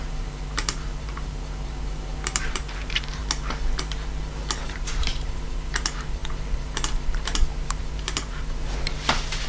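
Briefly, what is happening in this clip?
Irregular clicks and taps of a computer keyboard and mouse, some louder than others, over a faint steady hum.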